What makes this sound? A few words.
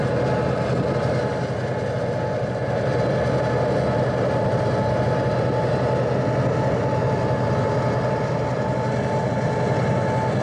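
locomotive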